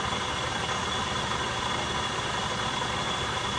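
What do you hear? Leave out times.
Metal lathe running with its chuck spinning a steel workpiece.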